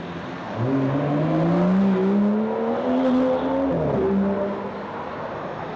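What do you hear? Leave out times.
Aston Martin sports car accelerating past.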